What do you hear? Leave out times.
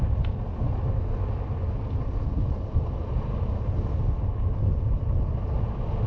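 Wind noise on the microphone of a camera mounted on a moving bicycle riding along an asphalt road, a steady low rumble with the even hum of its knobby mountain-bike tyre rolling on the tarmac.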